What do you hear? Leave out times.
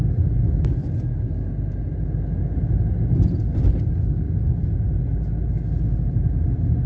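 A steady low rumble with a few faint clicks.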